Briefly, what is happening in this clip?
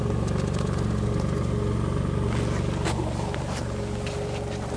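2017 Mitsubishi ASX engine idling steadily, heard at the exhaust.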